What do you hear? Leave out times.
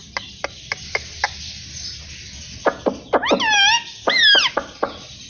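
Indian ringneck parakeet chattering softly to its reflection in a phone screen, with many sharp beak clicks on the glass.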